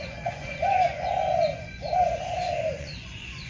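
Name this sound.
dove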